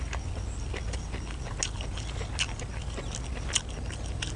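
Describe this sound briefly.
Close-up chewing and crunching of a mouthful of raw greens.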